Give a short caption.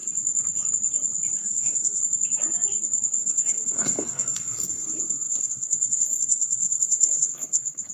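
Crickets chirping in a steady high trill.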